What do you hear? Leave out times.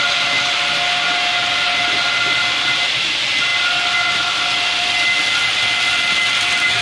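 Model trains running on a layout: a steady rush of wheels over the track.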